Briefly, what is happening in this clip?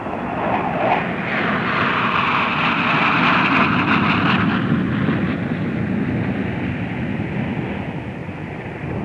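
Thunderbirds' F-100 Super Sabre jets flying over in formation.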